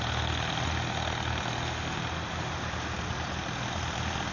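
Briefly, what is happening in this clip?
New Holland 3630 tractor's three-cylinder diesel engine running steadily under load as it pulls a box-type land leveller through loose sandy soil.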